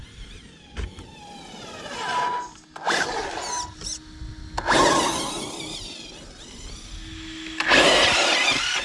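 ZD Racing Pirates 3 electric RC buggy's brushless motor and drivetrain whining as it is throttled up and off, the pitch falling and rising. There are three loud bursts of acceleration, the last and loudest about seven and a half seconds in.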